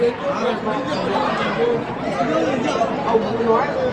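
Many guests chatting at once in a large banquet hall, a steady babble of overlapping voices.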